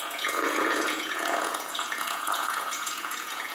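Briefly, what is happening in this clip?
Hot water poured in a thin stream onto coffee grounds in a paper-lined pour-over cone dripper, splashing and trickling, with brewed coffee dripping into the glass server below.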